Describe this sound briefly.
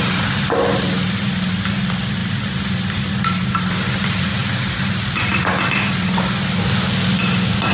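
Meat and chopped garlic sizzling in a steel wok while a metal spatula stirs, scraping and clinking against the pan.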